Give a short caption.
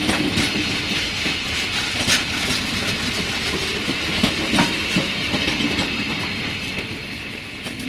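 An LDH1250 diesel-hydraulic locomotive passing close by.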